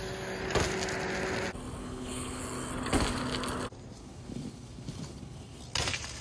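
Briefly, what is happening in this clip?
BMX bikes riding a concrete loading-dock ledge and drop: tyres rolling on concrete.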